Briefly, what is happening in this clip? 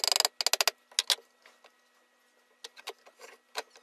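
A hammer tapping the electric planer's motor field core and plastic housing, in three runs of rapid strikes with quieter clicks and handling of parts between them.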